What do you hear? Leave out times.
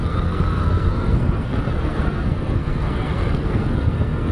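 Yamaha motorcycle engine running while riding, with rushing air noise.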